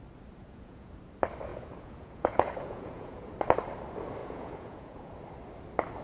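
Shotgun shots from duck hunters nearby: about seven sharp reports, several in quick pairs, each followed by a short rolling echo.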